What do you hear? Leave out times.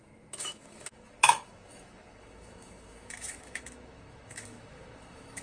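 Walnut shells cracking and being picked apart by hand in sharp clicks and snaps.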